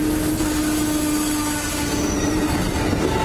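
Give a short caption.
Amtrak Downeaster passenger train pulling into the station alongside the platform.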